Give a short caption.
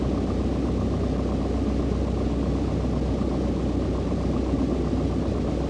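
Grumman AA-5B Tiger's four-cylinder Lycoming O-360 engine and propeller running at low power, a steady drone heard inside the cockpit, as the plane rolls out slowly on the runway after landing.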